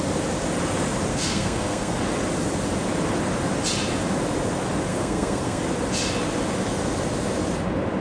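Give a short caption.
Steady drone of paint-booth machinery with a faint hum, under the hiss of a robot's paint spray gun.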